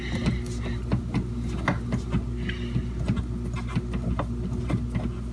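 Small irregular clicks and scrapes of a screwdriver backing out the Phillips screw that holds a dishwasher's water inlet valve, over a steady low hum.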